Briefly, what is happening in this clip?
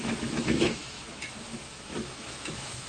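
Metal ladle knocking and scraping against an iron wok, with sizzling underneath, as chicken and shredded negi are stir-fried in seasoning oil over high heat.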